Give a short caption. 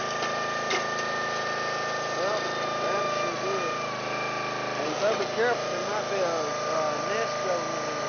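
A small petrol engine running steadily at an even speed, its held tones unchanged throughout, with short rising and falling pitched sounds scattered over it.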